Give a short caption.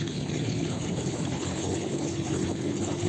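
Quad bike (ATV) engine running as it is ridden over sand.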